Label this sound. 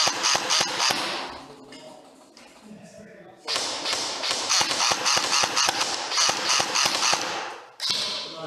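airsoft gun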